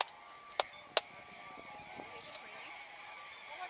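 Three sharp, short clicks in the first second or so, over faint background voices.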